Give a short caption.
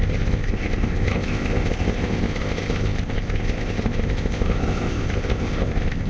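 Traxxas Stampede RC monster truck driving over dry leaves, gravel and rocks, heard from a camera mounted on the truck.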